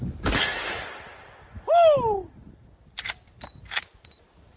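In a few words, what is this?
rifle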